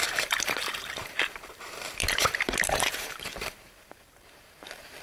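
Sea water splashing and sloshing close to the microphone, with a few sharp clicks a little over two seconds in, then dying down after about three and a half seconds.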